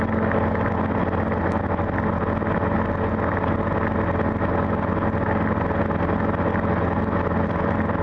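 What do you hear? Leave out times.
Calidus gyroplane's flat-four engine and pusher propeller running steadily, heard inside the enclosed cockpit.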